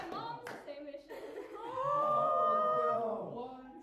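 A small group clapping and cheering with excited high-pitched shouts. The clapping thins out within the first second, then several voices join in one long, loud cheer about two seconds in that fades before the end.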